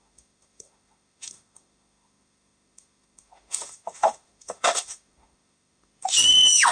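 Cardboard Happy Meal box and its packaging being handled: a few short rustles and knocks, then a loud high-pitched squeal lasting under a second that drops in pitch at its end.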